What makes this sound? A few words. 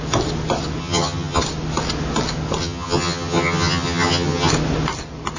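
spoon stirring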